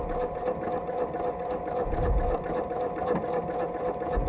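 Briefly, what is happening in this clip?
Domestic sewing machine running steadily while free-motion quilting a straight line along a ruler with a ruler foot: an even motor hum with the needle stitching through the quilt.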